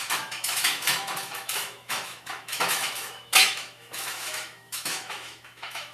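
Someone climbing down an aluminium stepladder: a quick, irregular run of clanks and knocks from feet and hands on the metal rungs, the loudest about three and a half seconds in.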